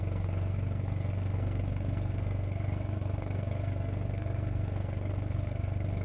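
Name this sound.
boat engine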